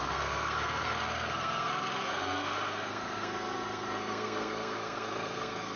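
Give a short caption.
A 1999 Subaru Forester's EJ25 2.5-litre flat-four boxer engine is revved from idle.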